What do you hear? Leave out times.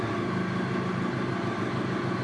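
Honda VFR1200F's V4 engine, fitted with an aftermarket exhaust, idling steadily just after being started.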